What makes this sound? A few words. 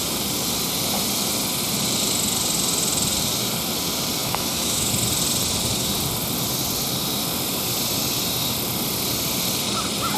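insects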